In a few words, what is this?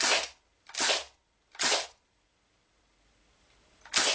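air rifle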